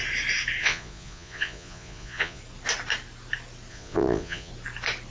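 Small parts being handled and fitted onto the steel rod of a Star Lube-Sizer air pressure assembly: a brief rustle at the start, then scattered light clicks as the knurled knob and washers go on.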